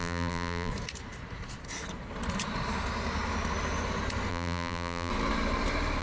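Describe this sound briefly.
An engine running steadily throughout.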